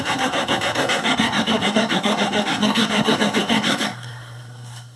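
180-grit sandpaper on a wooden sanding block rubbed in quick back-and-forth strokes over the metal frets of a Fender Stratocaster neck, about five strokes a second, stopping about four seconds in. It is fret levelling: grinding down high frets that cause buzzing and fretting out.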